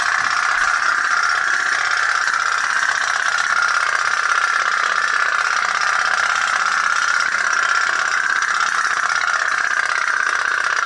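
Tin pop-pop boat running on its candle-heated steam boiler, making a steady, fast rattling putter.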